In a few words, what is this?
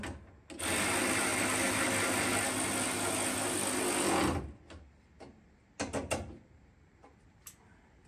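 power drill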